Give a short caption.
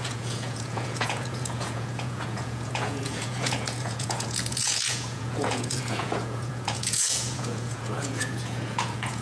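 Hook-and-loop (Velcro) wrist wraps being torn open and pressed shut.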